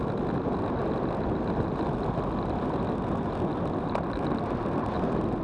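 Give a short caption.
Steady rush of wind over the microphone of a bicycle-mounted camera on a fast road-bike descent.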